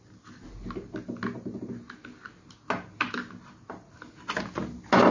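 A capacitor being pried out of a pressure washer motor's plastic electrical box with a screwdriver and fingers: scattered clicks, scrapes and knocks of plastic and metal, with one louder knock about five seconds in.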